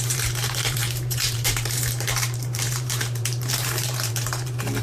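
Foil trading-card pack wrapper crinkling and crackling in irregular bursts as hands tear it open and peel it back.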